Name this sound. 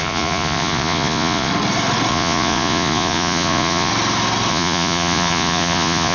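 boat engine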